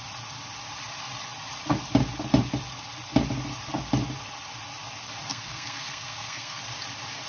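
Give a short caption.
Chicken fillets frying in coconut oil in a nonstick pan.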